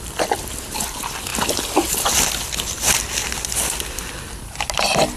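Rubber boots squelching in wet bog mud, with crackling rustles of waterproof rain gear and grass; a quick run of wet squelches about four and a half seconds in.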